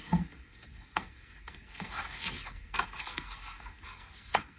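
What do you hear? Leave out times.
A hardcover picture book being opened and its pages turned and pressed flat: soft paper rustling and sliding with a few light taps and knocks.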